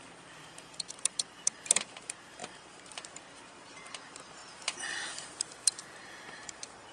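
Scattered small metallic clicks and ticks from needle-nose pliers and a wire's push-on terminal being worked back onto a capacitor terminal, a cluster about a second in and a few more near the end, with a brief soft rustle of wires.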